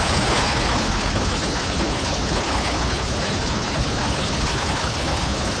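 Steady rainfall, an even hiss with no distinct drops or pauses.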